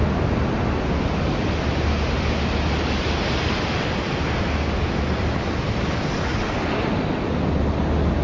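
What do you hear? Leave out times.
Surf breaking and washing up a sandy beach, a steady rushing noise, with wind buffeting the microphone in gusts as a low rumble.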